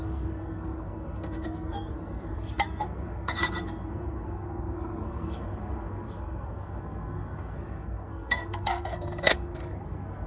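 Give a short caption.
An emergency-vehicle siren wailing.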